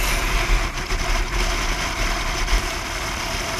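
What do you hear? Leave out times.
Motorcycle on the move: wind rushing over the bike-mounted camera's microphone with engine noise beneath.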